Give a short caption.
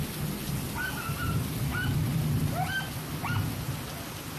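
Heavy storm rain pouring steadily.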